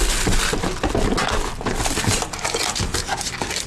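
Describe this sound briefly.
Foil baseball-card packs being torn open by hand, with the wrappers crinkling in irregular bursts.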